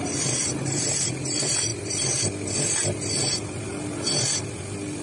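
Motorcycle clutch housing being ground against a spinning wheel driven by a motor: short, high-pitched screeching contacts about twice a second, with a break near the end, over the steady hum of the motor.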